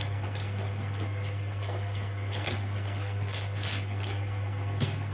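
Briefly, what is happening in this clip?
Hand-eating from a paper-wrapped rice packet.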